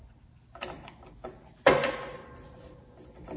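Insulated screwdriver working at the screws of a plastic BG weatherproof socket on a stainless-steel worktop: small clicks and scrapes, with one sharp knock about two seconds in that rings briefly.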